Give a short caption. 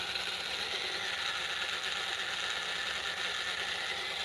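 Magic Bullet blender's motor running steadily at full speed, chopping pesto in its upside-down cup.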